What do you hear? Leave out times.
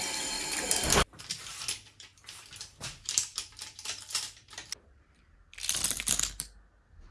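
Kitchen tap running into a sink in several short spells.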